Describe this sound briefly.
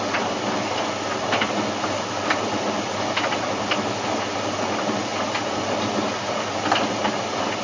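Hoover VisionHD VHC 681B condenser tumble dryer running on its bone-dry sensor cycle: a steady hum from the motor and fan as the drum turns, with scattered light clicks from the tumbling load.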